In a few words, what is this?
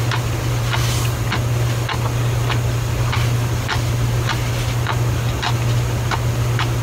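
clock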